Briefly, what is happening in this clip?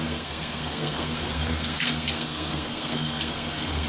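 Shower spray falling into a fiberglass tub.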